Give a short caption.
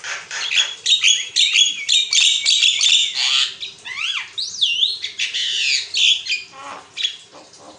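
Javan myna chattering and singing nonstop.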